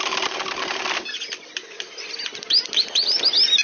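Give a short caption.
Parade street noise.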